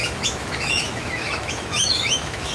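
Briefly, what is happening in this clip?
A flock of birds calling: short chirping calls in quick runs, several birds overlapping.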